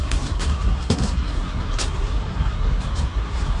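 Scissors snipping open a foil card pack, with the foil crinkling in short, scattered crackles and clicks over a steady low hum.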